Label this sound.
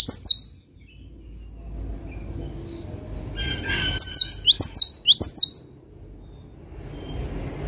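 tit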